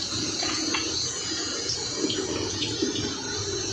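Cooking oil heating in an iron kadhai over a wood fire, sizzling with a steady hiss and a few faint small pops.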